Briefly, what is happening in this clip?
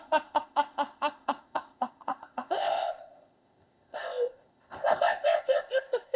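A person laughing hard.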